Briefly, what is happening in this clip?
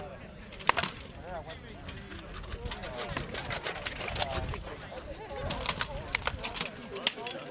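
Rattan swords striking shields and armour in armoured combat.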